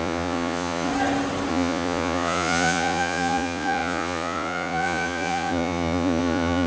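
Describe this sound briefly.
Steel mill machinery noise while molten steel is poured into a ladle and the ladle is hoisted.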